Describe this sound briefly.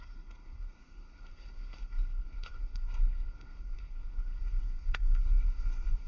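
Mountain bike riding down a rough dirt trail: wind buffeting the microphone under a rattle of the bike.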